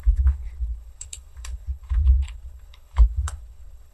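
Computer keyboard and mouse clicks: a loose scatter of light, irregular key taps and clicks, some with a dull low thump, the sharpest a little after three seconds in.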